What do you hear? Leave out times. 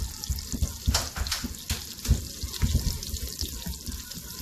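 Meatballs sizzling as they brown in an Instant Pot's stainless inner pot on the sauté setting: a steady crackling hiss throughout.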